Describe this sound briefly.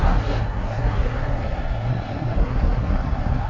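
Honda CB500X motorcycle's parallel-twin engine running while riding, with steady wind rush on the microphone.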